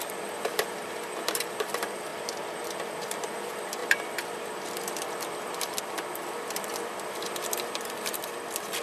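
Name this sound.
paper handling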